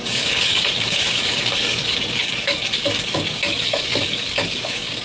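Onion tipped into hot oil in a stainless-steel pan sizzles loudly, starting about a quarter second in and slowly dying down. A metal spoon clinks and scrapes against the pan several times as it stirs.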